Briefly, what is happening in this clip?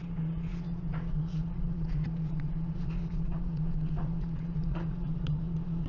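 A steady low hum throughout, with scattered small clicks and scrapes as a small flathead screwdriver pries and picks at the plastic foot recesses of a laptop's bottom cover.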